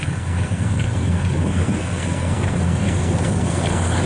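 Kubota DC95 combine harvester's diesel engine running steadily under load as the machine cuts standing rice, a continuous low drone.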